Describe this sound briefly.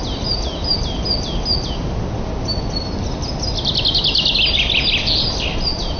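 Small songbirds chirping in repeated groups of quick falling notes.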